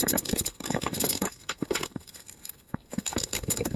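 Ratchet wrench clicking in quick runs as nuts are loosened from a steel plate bracket, with light metal clinks. The clicking eases off for a second or so in the middle, then starts again.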